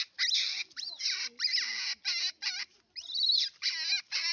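Young gray langur screaming: about ten loud, high-pitched, wavering shrieks in quick succession, with short breaks between them.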